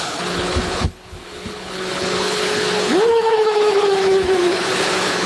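Car engine in an echoing underground car park: a loud thump about half a second in, then the engine revs up quickly and its pitch sinks slowly back down over a couple of seconds.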